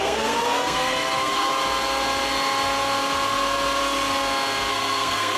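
SIP 8-inch planer/thicknesser switched on: its 2 hp motor and twin-knife cutter block spin up with a rising whine in about half a second. It then runs steadily at full speed (8500 rpm cutter block) with no wood being cut.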